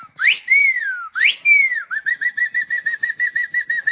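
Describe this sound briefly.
A person whistling.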